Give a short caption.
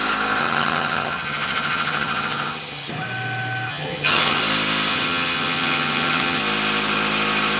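A 38 mm insert face mill on a Tormach PCNC 1100 CNC mill cutting across 304L stainless steel.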